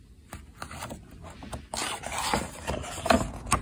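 Pages of a picture book being turned and handled: a few light clicks, then about two seconds of paper rustling and scraping with a couple of sharper knocks near the end.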